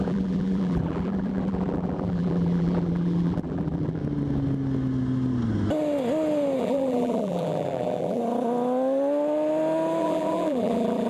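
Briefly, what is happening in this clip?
2004 Kawasaki ZX-6R 636's inline-four engine running under a rider at road speed with wind rushing on the microphone, its pitch slowly falling.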